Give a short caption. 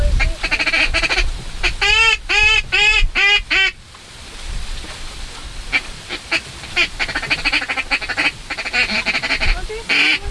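Duck call blown by a hunter: long runs of quick, short calls.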